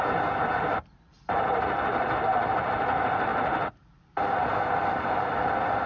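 Car radio on the AM band giving a steady hiss of static, broken twice by half-second mutes as the tuner steps to the next frequency.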